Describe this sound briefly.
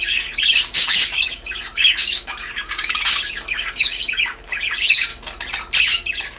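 Budgies chirping and chattering in a continuous stream of quick, high chirps.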